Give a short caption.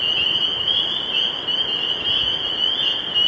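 A spring frog chorus at night: a dense, steady chorus of many overlapping high, rising calls.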